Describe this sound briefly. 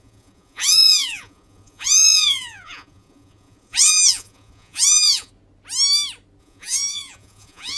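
Young kitten meowing over and over.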